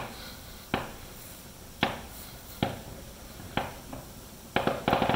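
Distant aerial fireworks going off: a run of single sharp bangs about a second apart, then a quick cluster of crackling pops near the end.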